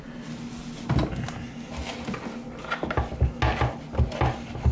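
Hands mixing and squishing a wet mixture of ground gar meat, potato flakes and chopped onion in a bowl on a wooden cutting board, with irregular knocks and thumps that come thicker toward the end.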